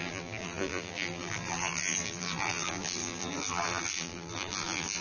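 Water splashing and trickling onto a concrete floor in irregular splashes as hands and feet are rinsed with water from a bucket.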